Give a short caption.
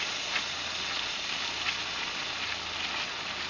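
Butter and chicken sizzling in a nonstick frying pan: a steady frying hiss with small pops.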